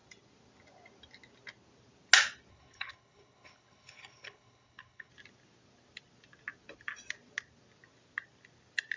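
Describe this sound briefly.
Small plastic clicks and taps of a TrackMaster toy train coach being handled and pried apart.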